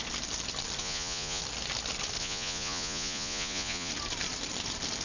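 Heavy rain pouring onto a lawn and concrete patio: a loud, dense, steady hiss that cuts off suddenly at the end.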